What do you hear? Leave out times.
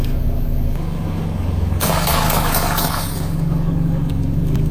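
Car engine idling with a steady low hum while a tyre rolls slowly over food.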